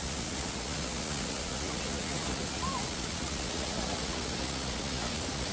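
Waterfall's steady loud rush of falling water, with one short faint high call about three seconds in.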